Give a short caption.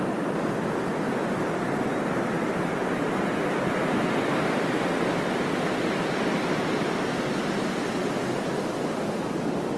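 Ocean surf washing steadily, a constant rushing noise with no single wave standing out.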